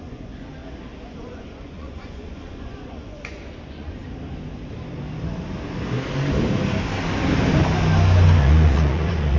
Brabanter Str., Köln, Deutschland - Summer night with rogue fireworks
City street, summer night, people talking, car traffic, cafés, and some people having their (most probably unauthorised) private fireworks. Recorded with Zoom H3-VR, converted to Binaural - use headphones.
Nordrhein-Westfalen, Deutschland